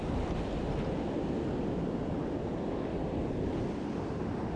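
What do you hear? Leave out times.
Ocean surf washing onto the beach, with wind buffeting the microphone: a steady, loud rush that stays much the same throughout.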